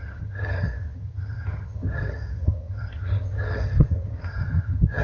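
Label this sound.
breathing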